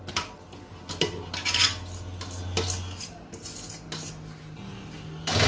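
Mussels in their shells clinking and clattering against each other and the pot as they are tossed by hand in chermoula sauce, in irregular bursts with the loudest clatter near the end.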